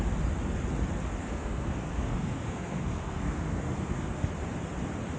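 Heavy summer rain falling steadily, a dense even hiss, with a low rumble in the first second or so.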